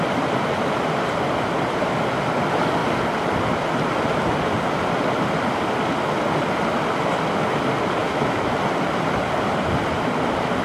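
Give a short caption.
Fast, foaming water rushing out from under a corrugated metal gate, a steady, even rush of water.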